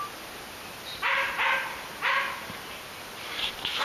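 A young squirrel-dog pup, about three and a half months old, gives three short, high-pitched barks in quick succession.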